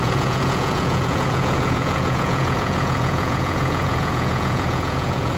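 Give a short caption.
New Holland T7.270 tractor's six-cylinder diesel engine idling steadily.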